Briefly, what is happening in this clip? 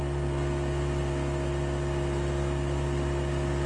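Outboard motor of a small aluminium launch running steadily at an even, unchanging pitch.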